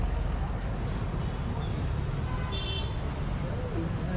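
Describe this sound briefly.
Busy street traffic at a bus stand.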